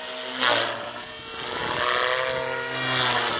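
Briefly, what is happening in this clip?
OXY 4 electric RC helicopter with 320 mm blades flying 3D just above the grass: the motor and rotor whine rises and falls in pitch and loudness as it swings through manoeuvres.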